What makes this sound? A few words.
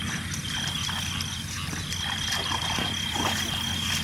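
animal chorus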